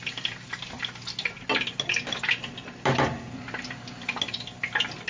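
A metal spoon tapping and scraping against a plate and a glass bowl as scrambled egg is spread on an egg roll wrapper: scattered light clicks, the loudest about three seconds in.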